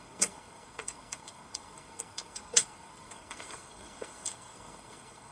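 Scattered small clicks and knocks of a plug being pushed into the back of a CB radio and its cables being handled, the two sharpest about half a second in and just before three seconds in.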